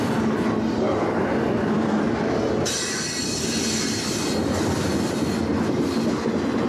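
Loaded double-stack intermodal well cars of a freight train rolling past close by, a steady rumble of steel wheels on rail. About halfway through, a high-pitched wheel squeal rises over the rumble for about two seconds, then fades.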